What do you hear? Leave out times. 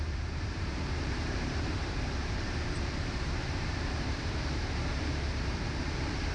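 Beechcraft Musketeer's single piston engine and propeller running steadily in flight, heard inside the cabin as a loud, even drone with no change in pitch or level.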